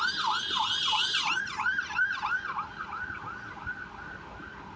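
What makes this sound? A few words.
siren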